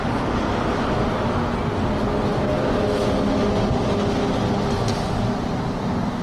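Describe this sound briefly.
Street traffic: a motor vehicle passes along the avenue.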